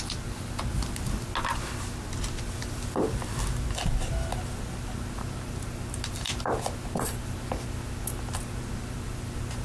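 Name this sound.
eyeshadow compact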